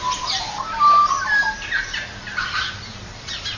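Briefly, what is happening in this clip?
Several birds chirping and calling.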